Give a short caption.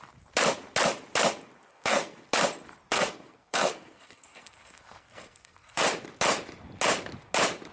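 Pistol shots fired in a practical-shooting course of fire.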